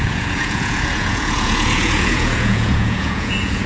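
Motor vehicle passing on the street, its engine and tyre noise swelling to a peak about two to three seconds in, over steady city street noise.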